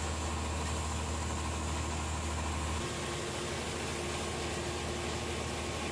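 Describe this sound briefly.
Sawmill machinery running with a loud, steady engine drone.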